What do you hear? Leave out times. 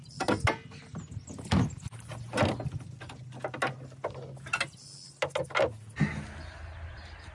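A string of separate sharp clicks and knocks of a pickup's door and latches being worked.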